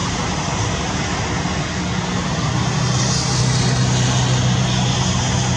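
A steady low engine drone over a constant rushing background noise, the drone growing louder about three seconds in, like a passing motor vehicle or aircraft.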